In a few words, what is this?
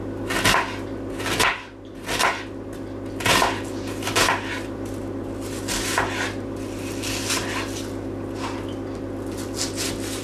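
knife chopping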